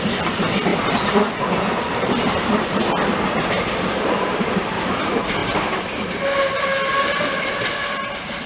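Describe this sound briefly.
Container freight train's wagons rolling past close by: a steady rumble with the clatter of wheels over rail joints.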